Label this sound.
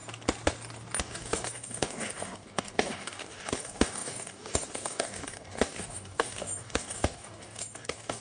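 punching bag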